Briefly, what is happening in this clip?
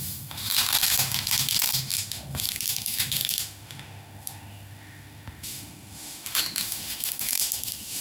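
Crinkly plastic snack wrappers rustling and crackling as they are picked up and handled, in about five separate bursts over a faint steady low hum.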